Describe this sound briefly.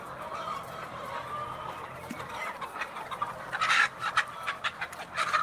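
A chicken clucking while it is held and scrubbed in a tub of mite-treatment liquid.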